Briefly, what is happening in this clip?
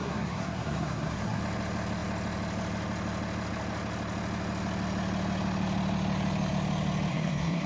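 Cummins ISX diesel engine of a 2013 Freightliner M2 dump truck idling steadily.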